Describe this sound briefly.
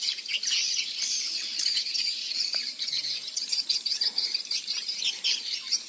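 Dense, continuous high-pitched chirping of insects, with bird calls mixed in.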